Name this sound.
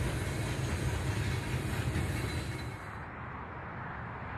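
freight train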